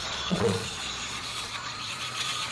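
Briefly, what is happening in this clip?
Tomy BoCo battery toy train running on plastic track: a quiet motor whine with the steady rattle of its wheels rolling on the track.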